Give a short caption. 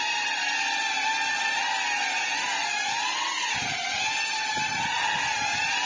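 Small GEPRC FPV quadcopter's motors and propellers whining, the pitch rising and falling continually as the throttle changes through quick manoeuvres. A few brief low rumbles break in along the way.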